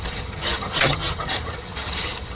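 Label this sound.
bee smoker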